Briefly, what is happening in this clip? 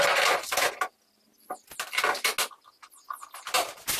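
Rapid, irregular clattering, tapping and scraping as an aircraft engine cowling is handled and worked onto the nose around the propeller, in clusters with a few short pauses.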